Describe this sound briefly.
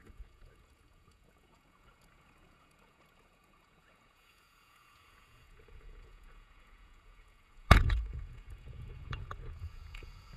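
Muffled underwater knocks and low rumbling heard through a waterproof camera housing.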